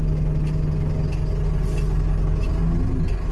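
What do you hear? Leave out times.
Mercedes-Benz Atego 1018's four-cylinder diesel idling in neutral, heard from inside the cab.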